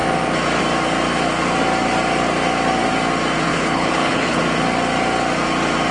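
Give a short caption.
Steady mechanical drone of a machine running.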